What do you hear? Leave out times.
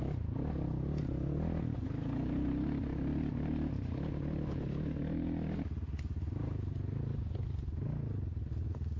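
Off-road vehicle engine running while being ridden, the throttle opening and easing so that the pitch rises and falls.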